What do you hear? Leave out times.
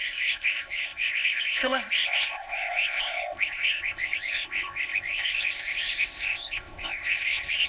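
A group of goslings peeping without pause, many rapid high calls overlapping.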